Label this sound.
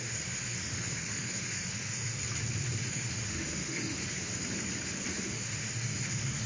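ambient noise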